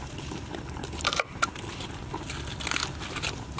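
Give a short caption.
Knife cutting fresh vegetables on a wooden cutting board.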